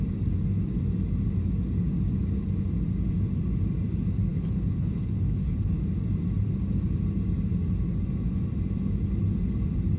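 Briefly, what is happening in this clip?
Boeing 737-700 cabin noise in flight, heard from a forward window seat: a steady, low rumble of airflow and CFM56-7B engines with a faint hum.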